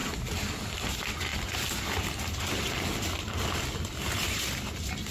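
Low, steady outdoor rumble with scattered sharp clicks and light crackles, two of them a little louder, about half a second in and near the end.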